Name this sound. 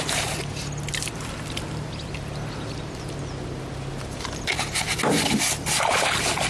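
handling noise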